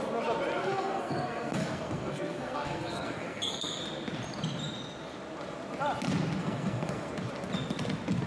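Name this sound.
futsal ball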